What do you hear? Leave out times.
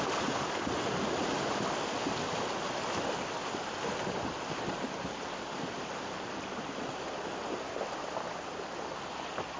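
Rushing, splashing water from a creek, quieter early on.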